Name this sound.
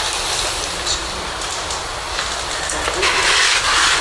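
room tone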